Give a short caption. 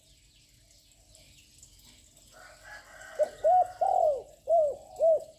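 Young spotted dove cooing loudly and continuously.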